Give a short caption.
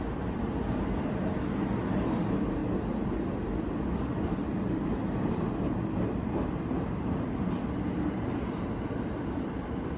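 New York City subway train pulling out of the station and running past at close range. Its motors whine up in pitch as it starts.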